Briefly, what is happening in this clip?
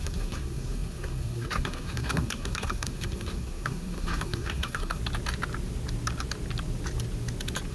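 Typing on a computer keyboard.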